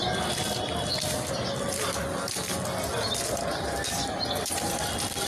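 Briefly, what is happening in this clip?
Footsteps of people walking along an outdoor lane, short scattered steps over a steady low background rumble of street ambience.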